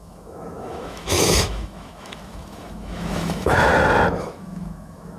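A man's breaths close to the microphone: two short, noisy bursts about two and a half seconds apart, the second a little longer.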